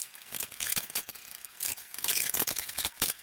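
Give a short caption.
Wooden boards being handled and pressed together and a one-handed bar clamp being tightened on them: an irregular string of sharp clicks, knocks and rattles.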